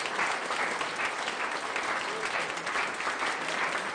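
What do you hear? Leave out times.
Audience applauding in a concert hall right after a violin and piano performance ends.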